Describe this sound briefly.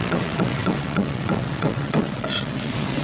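Cleaver chopping grilled beef on a round wooden chopping block.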